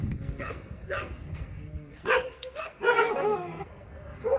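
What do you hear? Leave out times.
Street dogs giving short pitched calls in several bursts, their pitch wavering.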